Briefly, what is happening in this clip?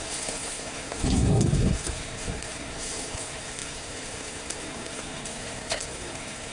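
Green chillies, curry leaves and sliced garlic sizzling in a little oil in a nonstick pan as a slotted spoon stirs them.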